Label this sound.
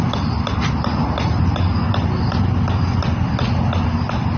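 golf ball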